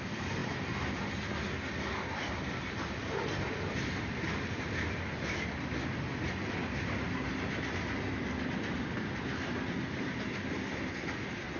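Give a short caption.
Freight train cars rolling past close by: a steady rumble of steel wheels on rail with clickety-clack over the rail joints.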